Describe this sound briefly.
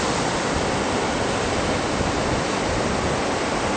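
Pacific surf breaking and washing up a sandy beach: a steady, loud rush of waves with no distinct crashes.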